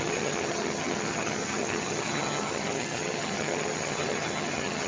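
Steady, loud machine noise of a running puffed-corn snack production line, an even whir without breaks.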